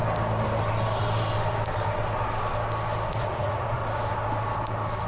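Electric fence ticking: the energizer's pulses on the sheep netting give sharp clicks about every second and a half, four in all, over a steady low hum.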